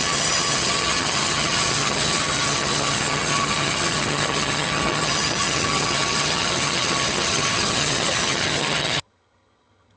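Diesel-electric locomotives of a freight train passing close by: a loud, steady rumble and rush of engine and wheel noise with a faint high tone held throughout. It cuts off abruptly near the end.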